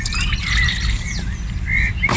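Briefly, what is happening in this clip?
A rake being stirred through a bathtub of steeping liquid nettle fertiliser: the liquid sloshes and trickles, most strongly in two longer spells, with sharp knocks scattered throughout. Birds chirp faintly.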